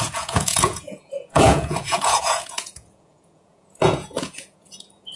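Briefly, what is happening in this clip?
Meat cleaver chopping through a raw whole chicken onto a wooden cutting board.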